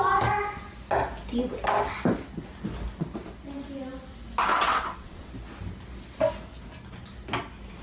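Children's voices in short, partly distant snatches, with a few sharp knocks and clicks of small objects handled on a table; the loudest knock comes about a second in.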